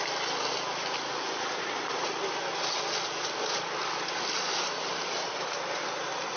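Steady outdoor ambience with insects buzzing and a few faint clicks and rustles.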